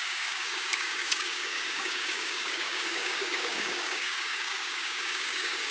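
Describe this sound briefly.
Shallow water running steadily over rock, with a few faint clicks.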